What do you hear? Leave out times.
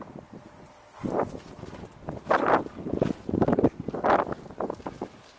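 A man's footsteps and the knocks and scuffs of a Cannondale 29er hardtail mountain bike as he mounts it and rides off over paving stones.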